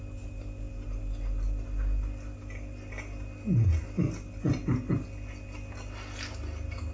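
A man chewing a mouthful of beef burger in white bread, with soft mouth sounds. About three and a half seconds in come four or five short humming "mm"s that drop in pitch, a sign of relish.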